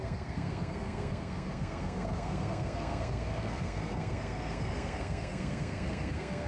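Scania K230UB city bus's diesel engine and running gear as the bus drives: a steady low rumble.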